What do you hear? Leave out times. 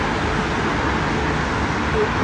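Steady rushing outdoor background noise, heaviest in the low end, with no clear rhythm or tone.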